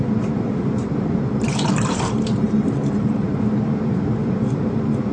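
Water being sucked up through a LifeStraw filter straw, with a short slurping gurgle about one and a half seconds in, over a steady low hum.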